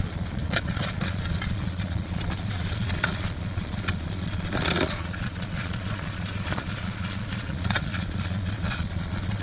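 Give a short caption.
Tractor engine running steadily at low speed while pulling a plastic-mulch-laying implement across tilled soil. Scattered light clicks and rattles come through.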